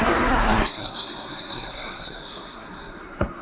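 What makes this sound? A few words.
bird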